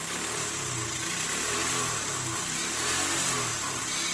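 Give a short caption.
Honda MD90's single-cylinder four-stroke engine running at idle, its exhaust blowing from the silencer right by the microphone.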